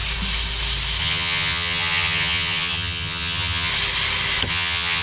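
Radiator Genie cleaning wand on a garden hose spraying water into an ATV's radiator: a steady hiss of spray with a faint steady tone under it, and a single click near the end.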